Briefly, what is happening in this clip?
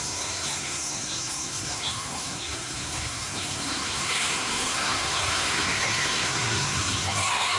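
Outdoor ambience of short bird chirps and calls over a steady background hiss.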